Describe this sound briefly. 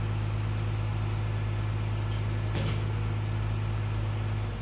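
Wheel loader's diesel engine running steadily at high revs, working its hydraulics to raise the bucket under the weight of a wrecked truck chassis, with a few sharp knocks along the way.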